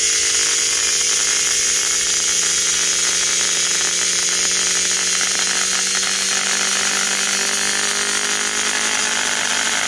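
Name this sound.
electric motor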